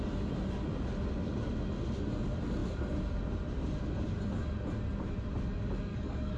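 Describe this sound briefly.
Covered hopper cars of a freight train rolling past close by: loud, steady noise of steel wheels on the rails.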